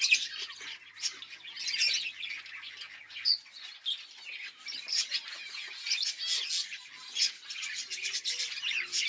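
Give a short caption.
Lovebirds chattering and squawking without pause during mating: a dense stream of shrill chirps and sharp calls.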